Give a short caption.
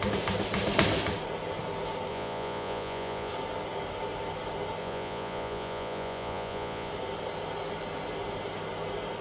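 Skywalker coffee roaster running in cooling mode: a steady mechanical hum from its fan and motor.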